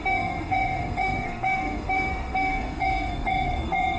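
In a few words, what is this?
freight train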